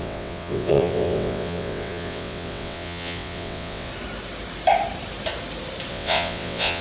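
Ladle clicking and knocking lightly against a steel mixing bowl and the waffle iron as batter is scooped and spooned onto the plate: a few scattered taps, the loudest a little over halfway through.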